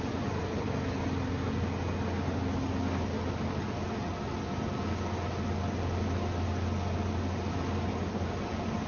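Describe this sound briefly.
Steady low hum and even hiss of building ventilation, unchanging throughout.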